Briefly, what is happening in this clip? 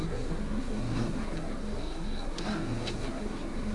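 Boat motor running steadily with a low hum, with wind on the microphone and a few light clicks.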